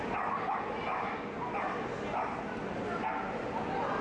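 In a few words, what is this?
dog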